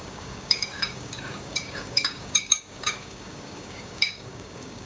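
Onions frying in oil with a steady sizzle. Over it comes a series of about ten sharp, ringing clinks as a spoon knocks and scrapes against a small white bowl, emptying ginger-garlic paste into the pan. Near the end there is a short, louder scrape in the pan.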